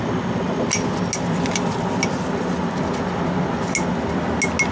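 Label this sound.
oil filter housing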